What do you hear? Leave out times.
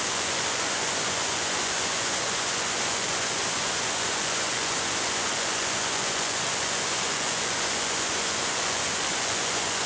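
Florence Falls, a mountain waterfall, giving a steady, loud rush of falling water: an even hiss that never breaks or changes.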